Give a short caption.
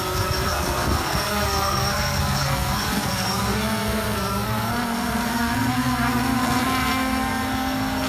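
DJI Phantom quadcopter's propellers whining steadily, the pitch wavering up and down as the motors change speed while it hovers and pulls on a tether tied to an RC truck, trying to lift it.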